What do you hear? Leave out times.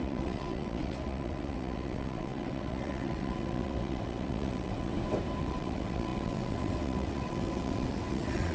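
Indian Railways electric locomotive hauling a passenger train passing close by.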